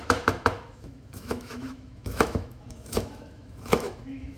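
Kitchen knife chopping cucumber on a cutting board while dicing it finely. A quick run of about four sharp chops at the start, then single chops about once a second.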